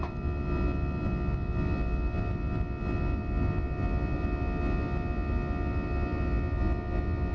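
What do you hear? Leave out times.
Airbus A319 jet engines at takeoff thrust, heard from inside the cabin just after liftoff and in the initial climb: a steady low rumble with constant whining fan tones.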